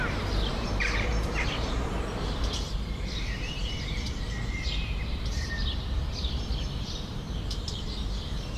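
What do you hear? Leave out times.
Outdoor ambience: scattered short bird chirps over a steady low rumble.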